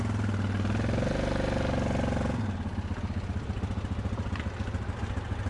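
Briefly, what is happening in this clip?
Dirt bike engine running under way, its pitch stepping up and down repeatedly as the throttle opens and closes.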